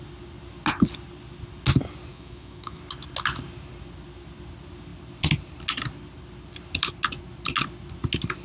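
Computer keyboard keystrokes, single sharp clicks typed in small irregular clusters with pauses between, coming more often in the second half.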